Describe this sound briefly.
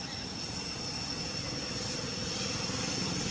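Outdoor background noise.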